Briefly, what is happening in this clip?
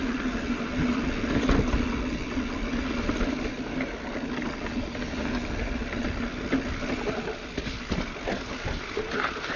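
Mountain bike riding along a trail on new tires.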